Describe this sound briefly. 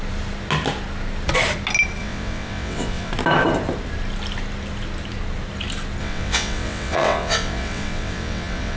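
Handling sounds of an unglazed ceramic lamp body being sponged with water: water dripping and sloshing in a plastic bowl, and light knocks of the ceramic piece set down on the stone countertop.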